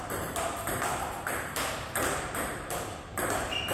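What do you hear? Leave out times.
Table tennis rally.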